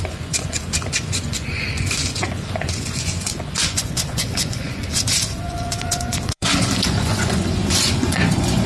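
A knife cutting a fresh nopal cactus pad into small cubes, held in the hand over a bowl: a run of small, irregular, crisp clicks. After a short break about six and a half seconds in, the clicks go on.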